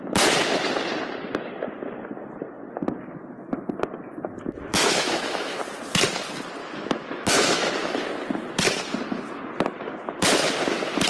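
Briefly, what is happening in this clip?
Aerial fireworks going off.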